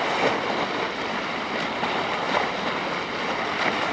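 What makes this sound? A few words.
engine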